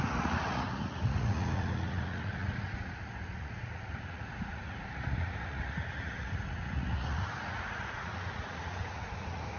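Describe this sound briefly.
Outdoor road-traffic noise: a steady low rumble of motor vehicles.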